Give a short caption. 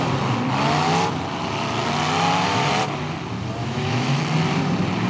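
Several demolition derby pickup trucks' engines running and revving at once, their pitch repeatedly rising and falling as they accelerate and back off.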